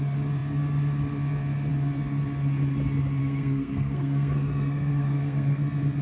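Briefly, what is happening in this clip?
Snowmobile engine running at a steady speed, heard from on board while riding.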